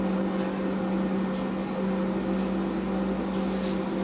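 Steady low electrical hum over a faint hiss of room noise.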